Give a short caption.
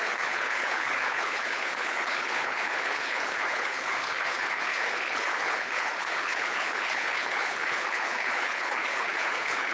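Audience applauding steadily: dense, even clapping from a large crowd.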